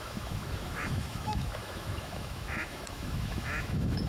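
A family of whooper swans with cygnets giving a few short, soft calls, about three spread over a few seconds. A single sharp click comes near the middle.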